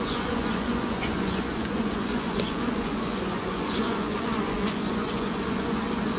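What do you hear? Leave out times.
Carpathian honeybees buzzing steadily around an opened hive.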